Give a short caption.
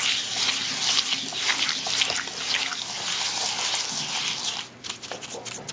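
A whisk working granulated and brown sugar into melted butter in a glass bowl, with gritty scraping.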